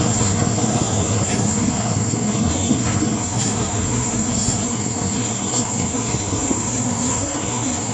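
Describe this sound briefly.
Insects droning, one steady high-pitched tone.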